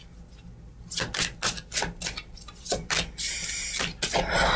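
A Chakra Wisdom Tarot deck being shuffled by hand: quick, uneven card slaps and clicks, then a longer stretch of cards sliding against each other near the end.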